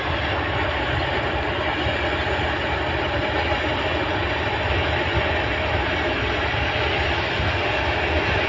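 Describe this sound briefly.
New Holland 8060 combine harvester running under load while it cuts and threshes rice, a steady, loud mechanical din with a constant low rumble.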